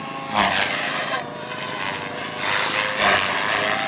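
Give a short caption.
Electric Blade 450X RC helicopter flying 3D aerobatics: the whine of its motor and drivetrain and the buzz of its rotors rise and fall in pitch over and over as it is thrown around.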